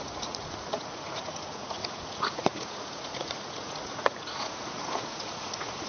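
A few sharp clacks of street hockey sticks and ball on asphalt over a steady background rush, the loudest about two and a half and four seconds in.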